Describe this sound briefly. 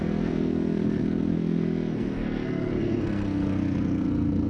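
Yamaha Grizzly ATV's single-cylinder four-stroke engine running steadily at cruising speed.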